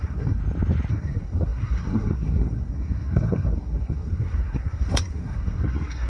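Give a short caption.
Wind rumbling on the microphone.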